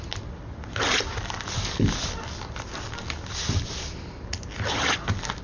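Plastic shrink-wrap on a sealed trading card box being slit and pulled off, heard as a few faint, short crinkles and scrapes.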